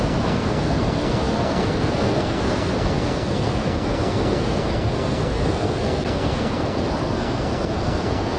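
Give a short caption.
Loud, steady rush of the South Fork Merced River in flood, its whitewater pouring through the rocks.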